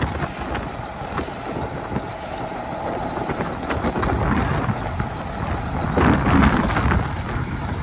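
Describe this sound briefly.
Heavy diesel truck engine running hard.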